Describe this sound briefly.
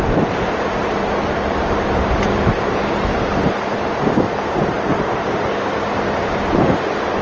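Wind blowing across the camcorder microphone, with gusty low rumble over a steady outdoor background noise.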